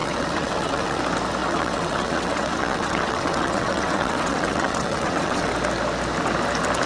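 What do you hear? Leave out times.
Hotpot broth and rice simmering into beef congee in a clay pot, a steady bubbling hiss.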